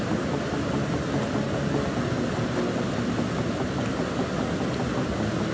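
Waterfall pouring into a pool, a steady rush of white water close by.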